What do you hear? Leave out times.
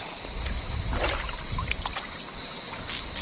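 Shallow river water splashing and trickling as a large trout is cleaned and its fillets rinsed in the current, with many small splashes and clicks of wet pebbles.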